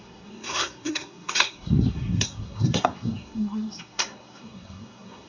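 A stainless steel mesh strainer knocked against a mixing bowl to empty out drained fruit, along with a metal spoon clinking in the bowl: a run of sharp clicks, then several dull knocks about one and a half seconds in.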